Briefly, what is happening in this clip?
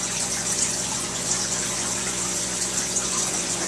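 Aquarium filter pump running: a steady trickle of water over a low, even motor hum.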